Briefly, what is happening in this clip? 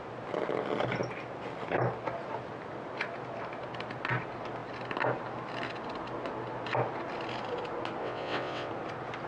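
Carving knife slicing dried olivewood in short paring cuts, irregularly spaced.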